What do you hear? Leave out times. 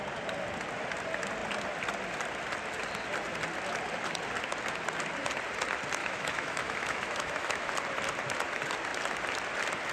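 Football stadium crowd applauding, thousands of hands clapping together with voices mixed in.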